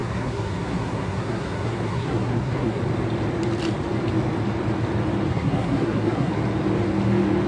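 Steady background hum with faint low engine-like tones, typical of a motor running some way off. About three and a half seconds in there is a single light click as the die-cast toy car is handled on the wooden rail.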